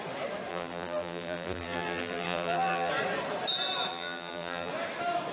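Indistinct voices of coaches and spectators shouting and talking, echoing in a large sports hall. A single thud comes about one and a half seconds in, and a brief high squeak about three and a half seconds in is the loudest moment.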